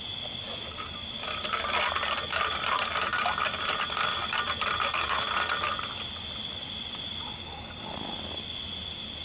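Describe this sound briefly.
Night insects chirping in a steady chorus of rapidly pulsing high tones.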